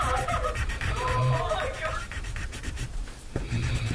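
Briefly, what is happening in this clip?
A pencil scratching back and forth on paper, shading in a drawing. Indistinct voices and other sounds play underneath at times.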